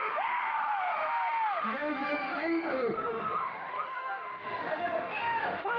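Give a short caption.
A large crowd cheering and shouting, many voices calling out at once in overlapping rising and falling shouts.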